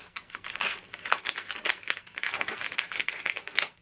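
Clear plastic packaging crinkling and rustling in the hands as a small accessory is unwrapped, a dense, irregular run of crackles and clicks.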